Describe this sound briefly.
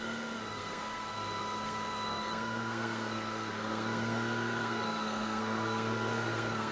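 Greenote GSC50 cordless stick vacuum cleaner running on carpet.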